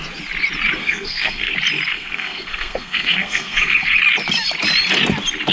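Dense chorus of small wild animals: many short, high chirping calls overlapping, thickest in the middle, with a few soft knocks about four and a half seconds in.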